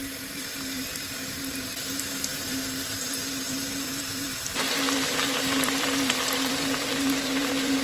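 Breaded potato balls deep-frying in hot vegetable oil in a pot: a steady crackling sizzle of bubbling oil, which gets louder and fuller about four and a half seconds in. A steady low hum runs underneath.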